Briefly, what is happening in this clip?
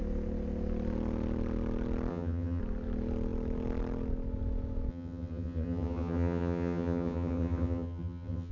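Yamaha Ténéré 700's parallel-twin engine through an Akrapovič exhaust, heard from the rider's seat while riding.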